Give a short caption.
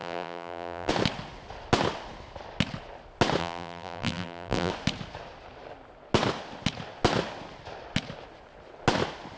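Pangu Fireworks Pyro Spirits firework cake firing shot after shot.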